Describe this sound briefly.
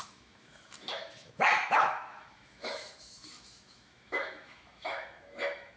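Dog barking in short, sharp single barks, about a dozen.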